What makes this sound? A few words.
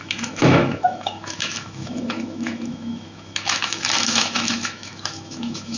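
plastic sachet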